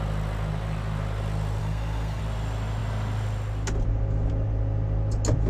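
John Deere loader tractor's diesel engine running steadily at idle. In the second half a few sharp clicks and knocks sound over the engine.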